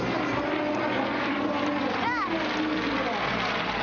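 Two Yak-52 aerobatic trainers flying overhead in formation, their nine-cylinder M-14P radial engines and propellers making a steady drone.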